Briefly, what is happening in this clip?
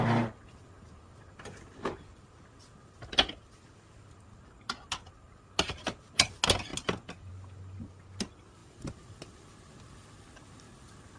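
Scattered clicks and light knocks of kitchen utensils, metal tongs tapping a frying pan as whole squid are turned in water, over a faint steady hum.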